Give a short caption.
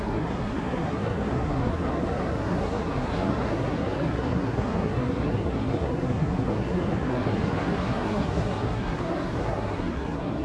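Surf breaking on the shore of a rough sea, with wind buffeting the microphone.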